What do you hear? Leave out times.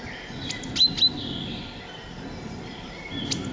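Wild songbirds singing and calling over one another, many short phrases overlapping.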